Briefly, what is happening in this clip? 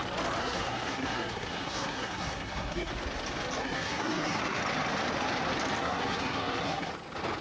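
Outdoor crowd and street noise with people talking indistinctly in the background.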